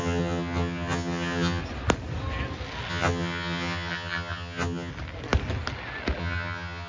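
Aerial firework shells bursting overhead: sharp bangs about once a second over a low rumble, growing sparser and quieter in the last couple of seconds.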